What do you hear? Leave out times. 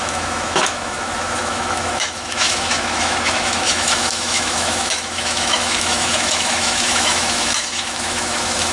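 Eggs frying in butter in a stainless steel skillet.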